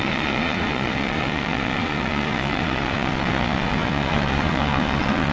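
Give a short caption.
Gresley A4 Pacific steam locomotive passing at speed with its train of coaches.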